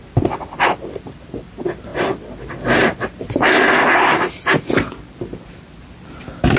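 Cardboard slipcase being slid off a Blu-ray box set: light scuffs and taps, a longer scraping slide about three and a half seconds in, and a sharp knock near the end.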